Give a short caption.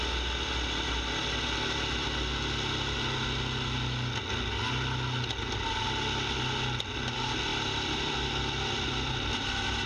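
Aprilia Tuono V4 R's V4 engine through a full titanium Akrapovic Evo exhaust with carbon-fibre can, heard from beside the silencer while riding: a steady, even exhaust note at cruise.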